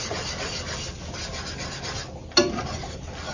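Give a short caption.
Wire whisk stirring shredded cheese into a thick sauce in an enamelled cast-iron pan: a faint, steady scraping and swishing, with a few light knocks.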